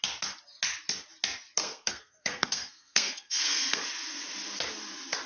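A metal blade tapping and chopping against a steel plate, about three sharp strikes a second. Past the halfway point the strikes give way to a steady rushing noise with a low hum that slowly fades.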